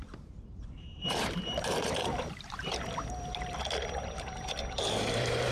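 Traxxas M41 RC catamaran speed boat's brushless motor on 4S setting off across the water. There are splashes about a second in, then a faint motor whine. About four and a half seconds in it turns to a steady, louder run with a low hum and water spraying off the hull.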